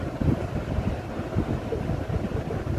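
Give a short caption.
A steady, low, rumbling background noise, like air buffeting the microphone.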